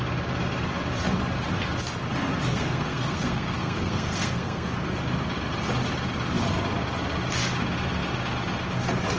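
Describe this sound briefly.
Wet cement mortar slapping onto a brick wall as it is thrown on by hand, in sharp splats at irregular intervals, over a loud, steady engine-like drone of a machine running.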